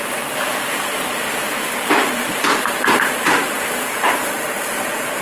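Kitchen knife chopping minced garlic on a wooden chopping board: about seven sharp, irregular knocks bunched in the middle, a few with a brief ringing tone, over a steady background hiss.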